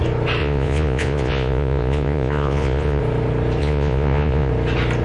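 A steady mechanical hum in the room, with a few faint clicks of a toddler's spoon against a plastic plate and tray.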